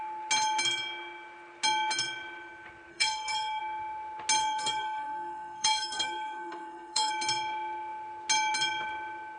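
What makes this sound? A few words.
crossing bell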